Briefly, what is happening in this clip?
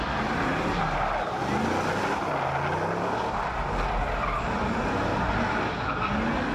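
A car spinning its tires on pavement, with a steady screech while the engine revs in repeated rising sweeps.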